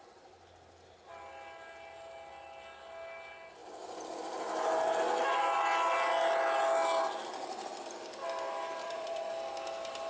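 Diesel locomotive horn sounding in a series of long blasts as a G-scale garden train runs past. The loudest and longest blast comes about four and a half seconds in, together with the rush of the train going by, followed by one more blast.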